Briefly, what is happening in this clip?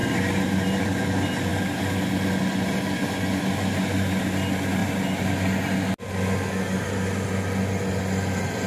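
Kubota DC-70 Plus combine harvesters running steadily at working speed while cutting rice in a flooded field, a continuous diesel engine hum.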